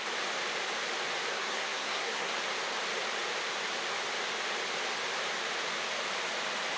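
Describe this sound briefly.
Tannery Falls, a tall cascading waterfall on Ross Brook: a steady rush of water pouring and splashing over rock, growing slightly louder in small steps a few times.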